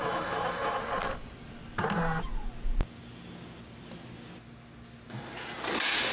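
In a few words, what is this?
door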